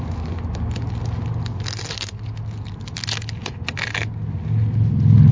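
Rustling and crinkling as small survival gear is handled and packed, in two bursts about one and a half and three seconds in. A low rumble of passing road traffic builds near the end.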